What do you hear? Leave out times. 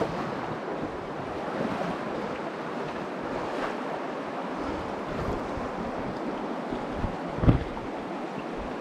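Steady rush of the shallow Virgin River flowing over rocks, with wind buffeting the microphone now and then. A single sharp thump.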